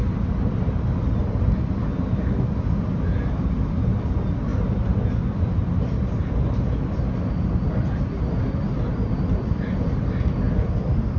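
Steady low rumble of a SEPTA Silverliner IV electric multiple-unit train running at speed, heard from inside the passenger car: wheels on rail and running gear, with faint clicks. A faint high whine joins about two-thirds of the way through.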